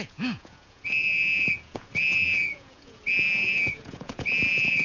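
A whistle blown in four shrill, steady blasts, each a little over half a second long and about a second apart.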